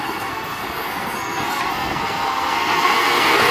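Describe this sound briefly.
Two garbage trucks driving past one after the other.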